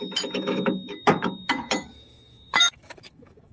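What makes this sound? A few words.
ratchet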